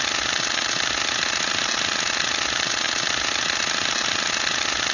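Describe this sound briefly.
Canon EOS-1D X Mark II's mirror and shutter firing in a continuous high-speed burst: a rapid, steady mechanical clatter that never pauses.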